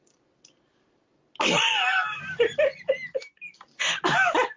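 After a second and a half of near silence, a woman breaks into laughter: one long wavering cry, then a run of short laugh bursts.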